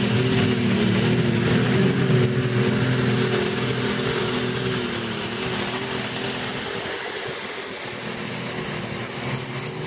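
Turbocharged pulling tractor engine running hard under load as it drags a weighted pulling sled down the track. The sound is steady and slowly fades as the tractor moves away.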